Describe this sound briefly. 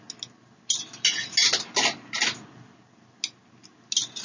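Coins being fed into a snack vending machine's coin slot and clinking down through the coin mechanism, in three bursts of metallic clinks with short pauses between.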